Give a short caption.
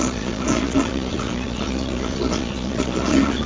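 Aquarium water trickling and dripping, with scattered small splashes and a steady low hum underneath.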